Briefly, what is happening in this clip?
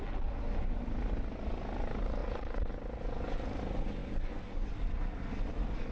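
AgustaWestland AW139 helicopter flying a display pass, its rotor and engine noise loud and steady throughout.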